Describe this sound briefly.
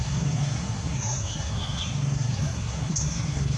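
Outdoor ambience: a steady low rumble throughout, with a few short, high bird chirps scattered across it.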